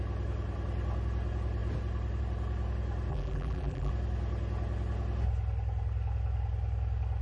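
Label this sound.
car exhaust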